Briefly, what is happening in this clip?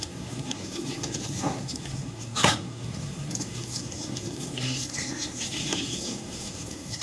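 Water poured from a plastic bottle onto soil in a plastic tub: a few sharp splashes or taps.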